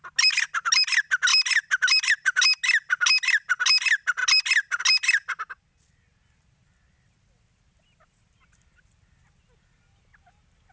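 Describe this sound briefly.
Grey francolins calling.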